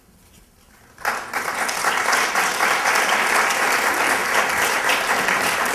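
Audience applauding: after a second or so of quiet, clapping breaks out suddenly and keeps up steadily.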